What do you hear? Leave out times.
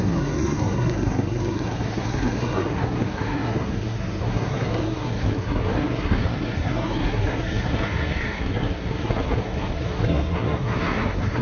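Go-kart engine running hard at racing speed, heard from onboard the kart: a loud, steady engine noise with no letting up.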